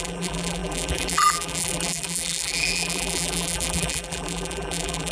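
Computer keyboard keys clicking in short bursts as a command is typed, over a steady room hum. A short, high pitched beep about one and a half seconds in is the loudest sound, with a fainter brief tone near the middle.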